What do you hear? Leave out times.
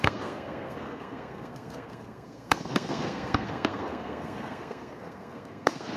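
Fireworks display.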